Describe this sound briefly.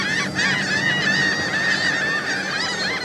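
A dense, continuous chorus of many gulls and terns calling at a nesting colony.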